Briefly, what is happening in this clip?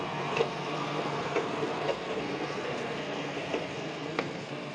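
Shimabara Railway KiHa 2550A diesel railcar pulling slowly into a station, its engine running with a low hum and growing louder as it nears. Its wheels click over the rail joints at irregular intervals as it passes close.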